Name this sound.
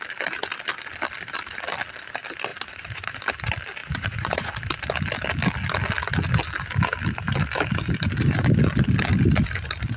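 thunder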